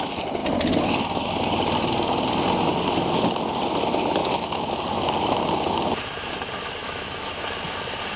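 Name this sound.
small engine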